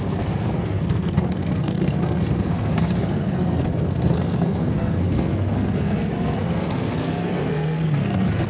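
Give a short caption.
Cruiser motorcycle engine running steadily while riding, with road noise.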